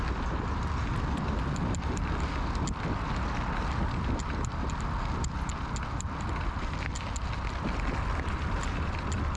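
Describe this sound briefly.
Mountain bike riding along a dirt and gravel path: steady rolling noise of the tyres on the ground, with small crackles scattered through it.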